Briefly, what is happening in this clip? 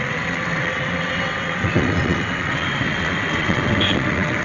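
City road traffic: motorcycle, scooter and car engines running, with several short horn toots.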